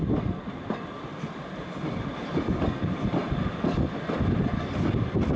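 Heritage steam railway passenger carriage running along the line, its wheels on the rails heard from the carriage window. The running noise drops quieter about half a second in and grows louder again near the end.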